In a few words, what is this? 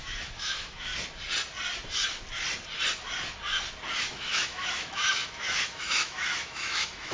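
steam locomotive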